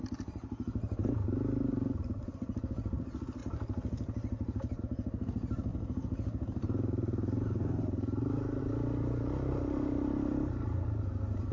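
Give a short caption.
Dirt bike engine heard close from the rider's own bike while trail riding.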